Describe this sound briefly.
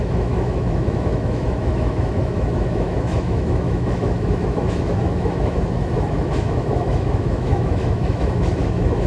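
Electric commuter train heard from inside the car while running at speed: a steady rumble and hum of the wheels and motors on the track, with scattered irregular clicks from the wheels on the rails.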